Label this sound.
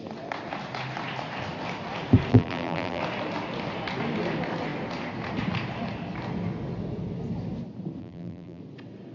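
applause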